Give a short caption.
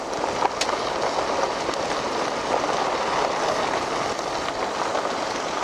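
Road noise heard inside a van driving on a rough, unpaved road.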